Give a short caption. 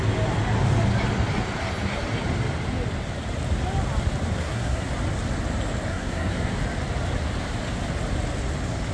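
Busy city street traffic: a city bus and motor scooters going by with their engines running, over a background of pedestrians talking.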